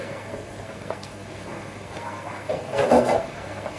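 A spoon scraping and tapping cake batter into an aluminium foil baking pan, with a short louder clatter about three seconds in.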